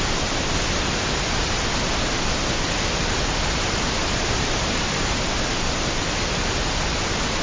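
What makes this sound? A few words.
noise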